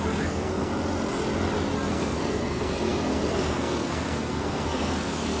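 Several dirt-track racing kart engines running flat out together, a steady overlapping buzz from the karts lapping the oval.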